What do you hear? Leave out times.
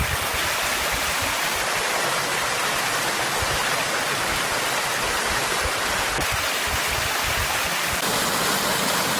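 Small moorland stream splashing steadily over rocks in a little waterfall into a pool.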